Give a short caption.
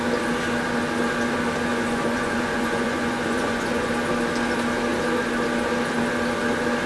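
A steady hum made of several fixed tones over an even hiss, unchanging throughout.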